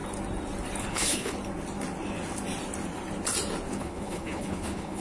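Eating sounds of crisp pani puri shells: two short crunches about a second in and again near the middle, with faint chewing between.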